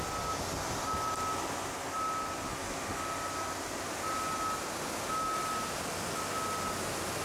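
Reversing alarm of a ground vehicle beeping steadily, about one half-second beep a second, over a steady low mechanical hum.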